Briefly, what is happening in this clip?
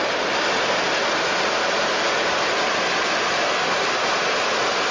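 Kubota DR575 five-row rice combine harvester running steadily while cutting rice, its engine and harvesting machinery making a loud, even noise.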